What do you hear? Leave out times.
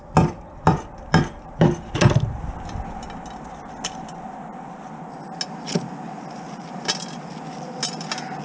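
Hammer blows cracking TV deflection yokes, breaking the ferrite core and plastic so the copper winding comes free.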